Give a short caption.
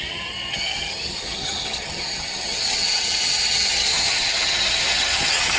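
Cordless drill boring a mounting hole through the Ranger's front bumper.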